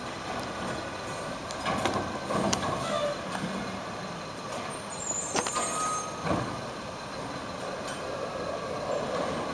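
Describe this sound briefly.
Peterbilt 320 garbage truck with a Wayne Curbtender body running loud, its engine pitch sliding up and down, with short air-brake hisses.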